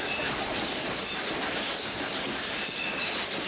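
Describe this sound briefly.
Steam locomotive 621 hauling a five-carriage train up a 1 in 45 grade, heard from an open carriage window behind it: a steady, loud running noise of the train with a strong hiss, and short high squeals from the wheels coming and going on the curve.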